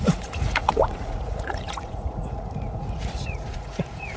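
Shallow puddle water splashing and sloshing in small, irregular splashes as hands grip and move a snakehead fish in it.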